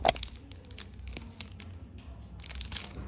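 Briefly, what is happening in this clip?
Thin plastic bags and packaging crinkling in bursts as they are handled.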